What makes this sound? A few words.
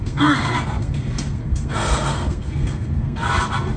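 breathing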